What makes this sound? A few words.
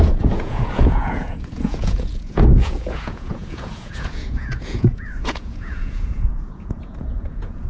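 car door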